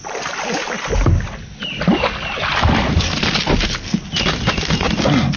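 A hooked largemouth bass splashing at the surface beside a kayak, with water sloshing and irregular knocks and rattles of the landing net and gear against the hull as it is brought in.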